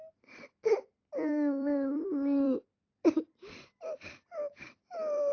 Speech > Solo speech
Young child or toddler crying
This is Dr Yemisi Ekor imitating a young child crying. Recorded in a room with minimal background sound on my iPhone 12, no processing. We use this sound to enhance realism of healthcare simulations. First used University of Ghana Medical Centre MTSC for SimPACT May 2025.
simulation, child, crying